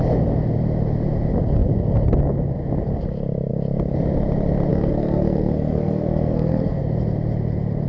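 Grom-clone mini bike's small single-cylinder four-stroke engine running under throttle while being ridden, holding a fairly steady pitch and easing off briefly about two and a half seconds in.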